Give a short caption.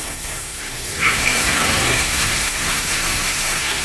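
Pressure washer spraying water from a hand-held wand.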